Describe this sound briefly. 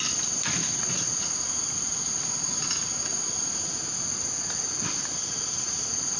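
Steady high-pitched chorus of insects, two unbroken shrill tones, with scattered short clicks and crackles over it.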